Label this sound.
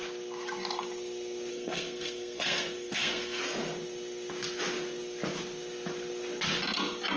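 pliers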